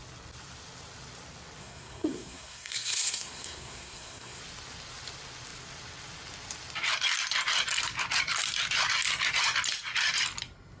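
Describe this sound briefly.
Clams in their shells clinking against each other and against an aluminium frying pan as a spatula stirs them through pasta.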